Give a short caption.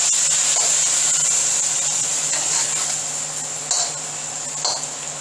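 Salmon chunks and vegetables sizzling in a hot wok while being stirred and tossed with metal tongs: a steady sizzle with about a dozen sharp clinks and scrapes of the tongs against the wok and plate.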